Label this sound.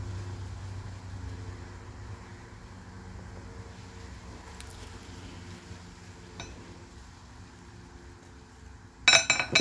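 room hum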